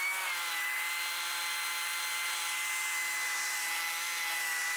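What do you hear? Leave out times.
Ferris FB3000 stand-on leaf blower running at full throttle: a steady, high-pitched impeller whine over the engine's drone and the rush of air.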